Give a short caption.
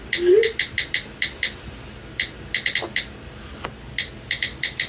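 Rapid runs of touchscreen keyboard clicks from a phone as a text message is typed.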